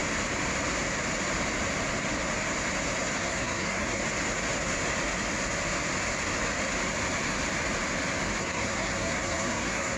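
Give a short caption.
Steady rush of a waterfall pouring over a wide rock ledge into a pool.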